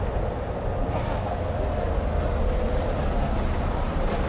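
Engine of a large coach bus running as the bus drives slowly past close by, a steady, even sound.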